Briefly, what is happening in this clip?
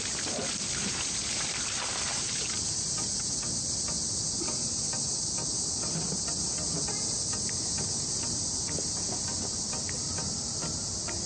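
A steady, high-pitched chorus of insects.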